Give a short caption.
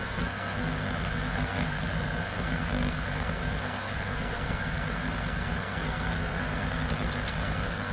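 ATR 72-600's twin turboprop engines and propellers running steadily in flight, heard inside the cockpit as an even drone of low tones over a wash of airflow noise.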